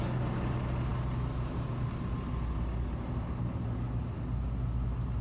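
Ford F650 diesel engine idling steadily.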